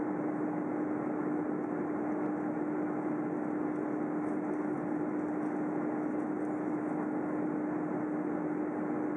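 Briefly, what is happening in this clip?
Steady cabin noise of an Airbus A330 airliner in flight: the drone of its jet engines and the rush of air past the fuselage, with one constant hum running underneath.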